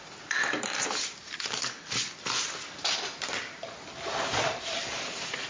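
Plastic containers, bottles and a nitrile glove handled on a workbench: an irregular run of light knocks, clicks and rustles, the sharpest about half a second in.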